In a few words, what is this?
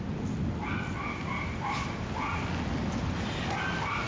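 dog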